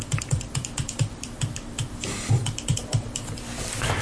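Stylus pen tapping on a tablet screen while writing by hand: a run of faint, irregular clicks and light taps.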